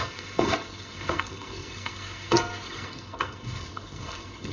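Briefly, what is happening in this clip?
Wooden spatula stirring and scraping mushrooms, potatoes and cashews around a wok, with a low sizzle of frying in oil underneath.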